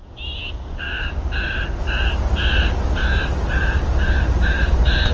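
A bird giving a rapid series of harsh calls, about two a second, a dozen in all, over a steady low rumble; the sound fades in at the start.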